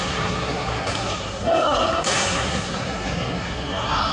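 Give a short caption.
Badminton rally: sharp racket strikes on a shuttlecock at irregular intervals, with players' voices and footwork, echoing in a large indoor hall.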